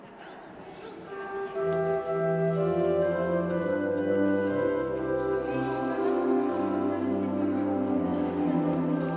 Lithuania, Utena, children rehearsal in the church
children chorus rehearsal in the church